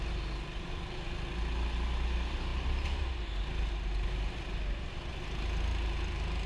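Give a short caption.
Go-kart engine running through a race, heard from on board, with a heavy low rumble.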